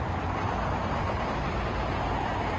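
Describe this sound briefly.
Steady road traffic noise, with vehicles swelling past one after another and low engine hum heard as some go by.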